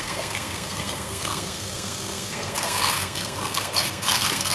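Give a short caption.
Steady hiss and splatter of a jet of water sprayed from a hose nozzle, with irregular sharp splashes as a dog bites and snaps at the stream.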